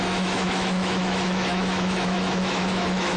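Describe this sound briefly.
SLG65-III puffed corn snack extruder running, a loud, even machine noise with a constant low hum.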